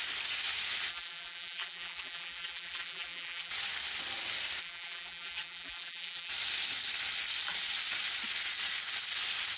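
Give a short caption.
Bacon frying in a pan, a steady loud sizzle with occasional faint pops.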